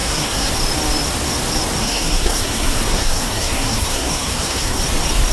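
An insect chirping in a steady, high, finely pulsing trill over a faint low rumble.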